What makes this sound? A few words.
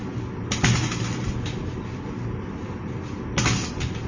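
room noise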